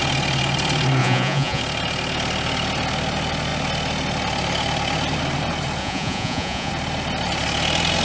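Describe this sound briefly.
A New Holland 445T/M2 4.5-litre four-cylinder turbo diesel in a 2001 New Holland LB75B backhoe running.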